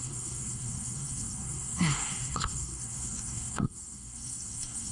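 Steady, high-pitched chorus of insects. About two seconds in there is a brief vocal sound, followed by a few sharp clicks; the loudest click comes near the four-second mark.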